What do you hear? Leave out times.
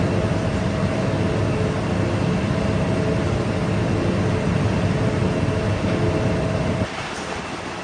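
Electric motor of a candy-pulling machine running steadily with a constant hum as its drum spins, winding strands of pulled sugar.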